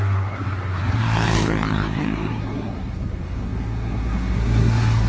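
Road traffic: vehicle engines run with a steady hum, and a car passes close by about one and a half seconds in, swelling and dropping in pitch as it goes. Another vehicle swells past near the end.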